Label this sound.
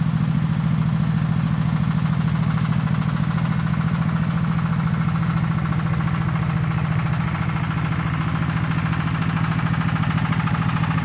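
tractor engine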